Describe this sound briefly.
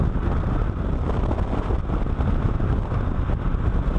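A car driving at speed: steady tyre and road noise and wind rushing over a microphone mounted low on the car's side beside the front wheel.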